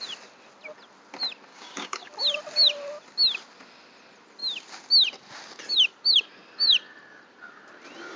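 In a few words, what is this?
chick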